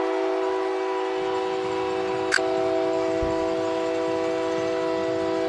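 Arena goal horn sounding one long, steady multi-note chord, the signal that a goal has just been scored. A single sharp click comes about two seconds in.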